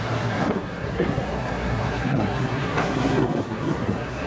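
Busy street ambience: wind buffeting the microphone over a murmur of crowd voices and city traffic, with a few short knocks.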